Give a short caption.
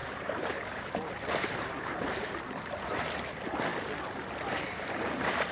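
Shin-deep floodwater splashing and sloshing around legs as people wade through it, an unbroken run of small irregular splashes.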